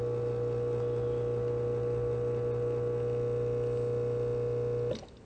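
Breville Barista Touch Impress espresso machine's pump humming steadily as it pushes water through the coffee puck, then cutting off abruptly about five seconds in as the volumetric machine ends the shot at its set volume.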